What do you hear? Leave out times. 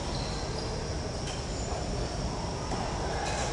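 Steady loud rumble of a large gym hall.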